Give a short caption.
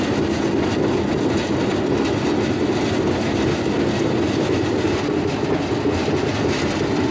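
Amusement-park ride train running steadily along its elevated track, heard from on board, with a couple of brief knocks from the cars along the way.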